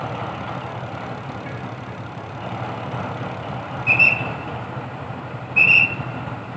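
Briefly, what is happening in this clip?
Diesel locomotive idling with a steady low rumble.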